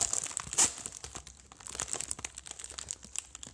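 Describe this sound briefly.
Shiny black plastic adhesive tape being pulled off its roll, torn and crinkled as it is wrapped and pressed on: a dense, irregular crackling with a few short pauses.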